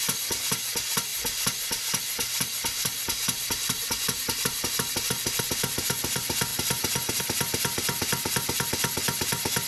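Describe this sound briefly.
Stuart beam engine model running on compressed air: a sharp beat on every stroke over a steady hiss of air.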